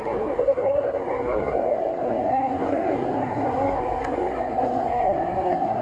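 Lada Niva (VAZ 4x4) engine running at high revs under load as the car churns through a muddy stream. Its pitch dips about one and a half seconds in, then climbs and holds steady.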